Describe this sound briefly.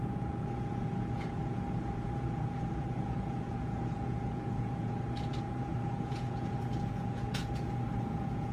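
Steady machine hum of operating-room equipment, with a constant mid-pitched tone over a low drone.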